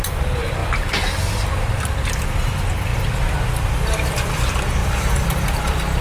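Chocolate drink poured from a metal ladle into a stainless steel cup in a thin trickling stream, with a couple of sharp metal clinks near the start. A steady low rumble runs underneath.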